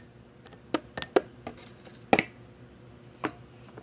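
Light clicks and taps of small objects being handled, about ten scattered over a few seconds, the loudest about two and a half seconds in.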